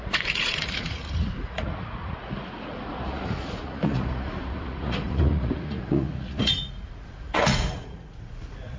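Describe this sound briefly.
Metallic clanks and rattles from a lorry's steel tail lift: steps on the checker-plate platform and its yellow safety gates being handled.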